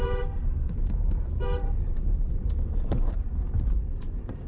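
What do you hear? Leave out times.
Car engine labouring up a steep hill, a heavy steady low rumble heard from inside the car.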